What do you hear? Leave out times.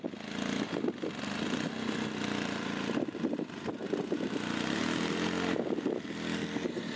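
Arctic Cat Wildcat side-by-side's engine working hard as the machine crawls up a steep rock ledge.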